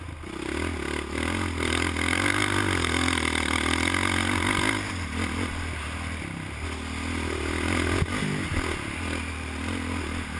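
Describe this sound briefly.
ATV (quad) engine running hard on a camera mounted on the machine, swelling and easing as the throttle is worked.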